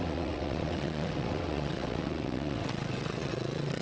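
Small pit bike's engine running as it is ridden, its pitch rising and falling with the throttle.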